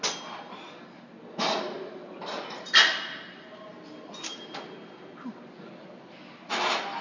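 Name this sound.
knocks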